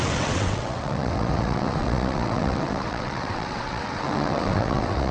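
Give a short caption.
Steady rush of water from a FlowRider surf simulator, its pumped sheet of water pouring up the ramp.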